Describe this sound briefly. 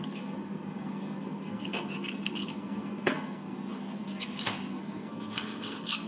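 Table knife and fork clinking and scraping against a ceramic plate, cutting through soft, caramelised French toast: a few sharp clicks and short scrapes. A steady low hum runs underneath.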